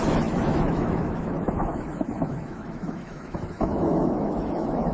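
Blast of a large explosion arriving suddenly, followed by a heavy continuous rumble with scattered crackles; another sharp crack about four seconds in.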